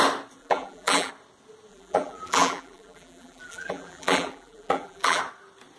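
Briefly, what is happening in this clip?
A blade hacking open a shaved tender coconut: about a dozen sharp chops, coming in uneven twos and threes.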